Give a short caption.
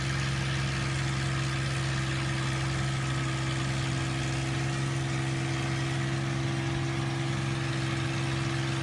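Long-tail boat engine running at a steady cruising speed, a constant drone with no change in pitch.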